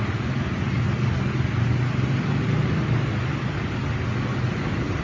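Steady low background rumble with a faint hiss, holding even throughout, with no distinct events.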